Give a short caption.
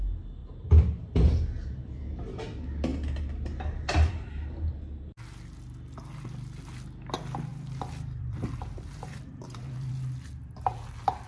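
Kitchen dishes and utensils clinking and clattering in irregular sharp knocks, as in food being prepared and served.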